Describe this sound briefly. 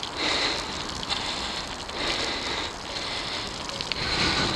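Mountain bike rolling fast over a dirt and gravel trail: steady crunching and crackling of the tyres on loose grit, with a few sharp clicks and rattles from the bike.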